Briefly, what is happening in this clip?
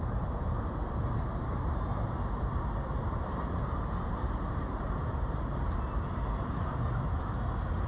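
Sport motorcycle's engine idling steadily next to the camera, a low, even rumble.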